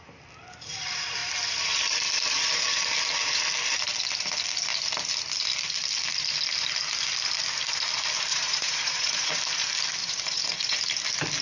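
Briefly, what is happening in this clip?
Batter-coated fish pieces sizzling in shallow hot oil in a frying pan.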